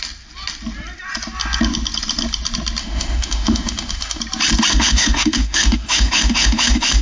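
Airsoft guns firing rapid strings of shots. The firing gets louder and sharper about four and a half seconds in, with the crunch of dry leaves and the knock of gear as the player moves.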